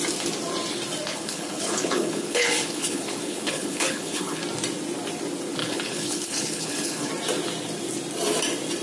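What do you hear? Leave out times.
Rice cutlets sizzling in hot oil in a metal kadhai, with scattered clinks and scrapes of a perforated metal skimmer against the pan and plate as the fried cutlets are lifted out.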